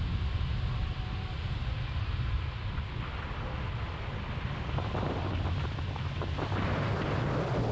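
Airflow of a paraglider in flight buffeting the camera's microphone: a steady, heavy low wind rumble. Around five seconds in it turns rougher and hissier for a few seconds.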